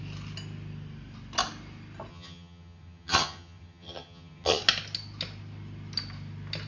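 A series of light, separate clicks and knocks as pieces of red onion are dropped into a food chopper's plastic bowl and the plastic lid is fitted on; the loudest come about three and a half and four and a half seconds in. The chopper's motor is not running.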